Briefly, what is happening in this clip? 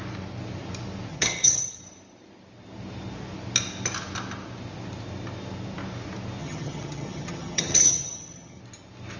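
Irregular metal clinks and taps of a wrench working the rear axle nut of an electric scooter, with three louder ringing clinks, over a steady low hum.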